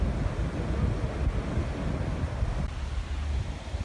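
Wind buffeting the microphone: an uneven low rumble with a steady outdoor hiss beneath it.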